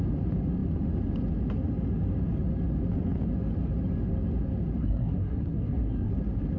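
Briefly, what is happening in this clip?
Steady cabin noise of an Airbus A320-200 heard from a window seat over the wing: the engines' drone and a low rumble, with a faint steady hum, holding an even level throughout.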